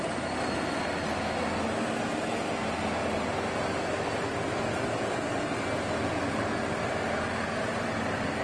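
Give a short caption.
Yanmar YH850 rice combine harvester working in ripe rice: its diesel engine and cutting and threshing machinery running steadily under load, a loud, even mechanical din with a low steady hum.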